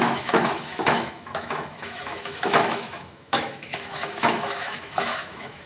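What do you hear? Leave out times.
Metal spoon scraping and clinking against a steel bowl while stirring a runny melted chocolate mixture, in repeated strokes.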